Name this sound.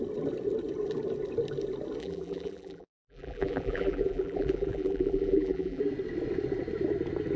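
underwater noise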